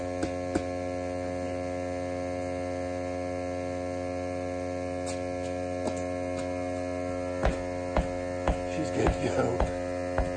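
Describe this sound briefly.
Air compressor running steadily, pumping air through a hose into a tubeless lawn tractor tire.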